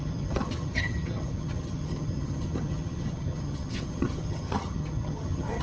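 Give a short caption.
Tennis rally on an outdoor hard court.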